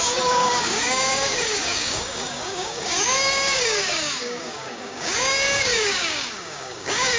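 RC off-road buggies racing, their high-pitched motors repeatedly revving up and dropping off as they run the track. Several cars overlap at different pitches, with brief dips about four and a half and six and a half seconds in.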